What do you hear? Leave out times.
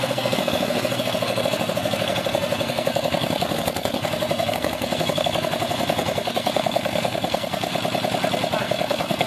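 Old Petter-type single-cylinder diesel engine on a tubewell cold-starting with a flame held at its air intake.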